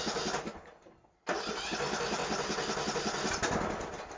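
An engine cranking on its starter without catching, in two tries: a short one that stops about a second in, then a longer one that fades near the end. It is a cold start with the choke on, after the engine sat for days and would not start.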